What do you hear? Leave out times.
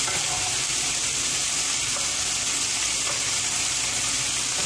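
Shredded cabbage sizzling in hot oil in a nonstick pan on a low flame, a steady hiss, with a few faint scrapes and taps of a wooden spatula stirring it.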